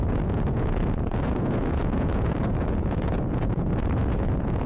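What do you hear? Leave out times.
Strong wind buffeting the microphone: a loud, continuous rumbling roar with gusty flutter.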